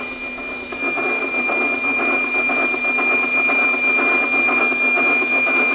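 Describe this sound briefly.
NOAA 15 weather satellite's APT image signal on 137.62 MHz, received on a Yaesu FT-847 and heard through its speaker.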